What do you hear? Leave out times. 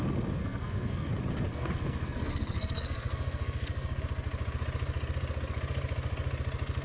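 KTM 390 Adventure's single-cylinder engine running steadily on the move.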